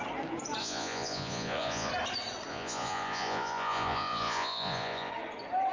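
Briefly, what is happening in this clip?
A basketball dribbled on a hardwood gym floor, with indistinct shouting from players and spectators throughout, in a large gymnasium hall.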